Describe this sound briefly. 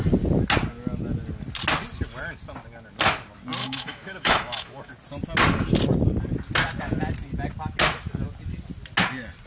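Sledgehammer driving a steel tent stake into hard ground.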